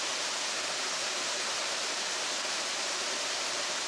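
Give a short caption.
Water of the Dzhur-Dzhur mountain stream rushing over small cascades into rock pools, a steady, even rush with no breaks.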